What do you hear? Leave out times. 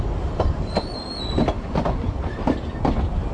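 Ffestiniog Railway narrow-gauge passenger carriages rolling past over a steady rumble, their wheels clicking over rail joints in an uneven clatter.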